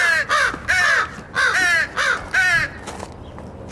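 Crows cawing: about six loud, harsh caws in quick succession, ending about three seconds in.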